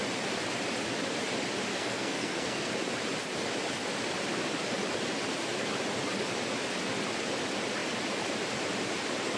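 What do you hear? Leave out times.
Rushing river water pouring over rocks in a small cascade, a loud, steady, unbroken hiss.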